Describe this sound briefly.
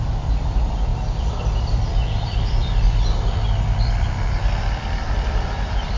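Steady rush of river water with a low rumble, and many short bird calls scattered throughout.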